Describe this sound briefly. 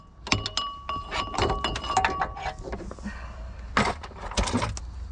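Metal clinks, knocks and short ringing clinks as the drive coupler is worked off the flywheel and lifted away.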